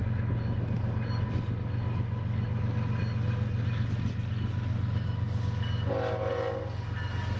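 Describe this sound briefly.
CSX diesel freight locomotive approaching and passing.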